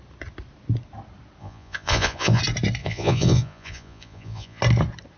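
Handling clicks and rattles of a Sony EX999 Walkman cassette player being taken apart by hand: its metal case and circuit board clicking and knocking as the shell comes off. The clicks come in a dense cluster from about two to three and a half seconds in, with one more short burst near the end.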